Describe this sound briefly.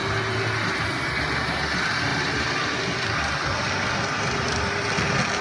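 Model train running along the layout track.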